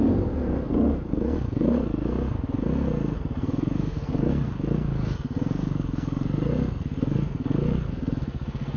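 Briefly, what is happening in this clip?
KTM EXC enduro motorcycle engine, heard close up from the bike itself, revving up and down continuously while being ridden over a rough forest trail.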